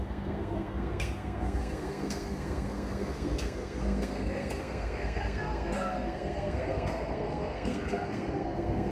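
Roller conveyor of an automatic weighing and inspection line running, a steady machine hum and rumble with sharp clicks about once a second.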